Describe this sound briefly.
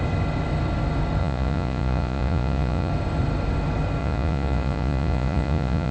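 Inside an SMRT CT251 metro train car standing at a station.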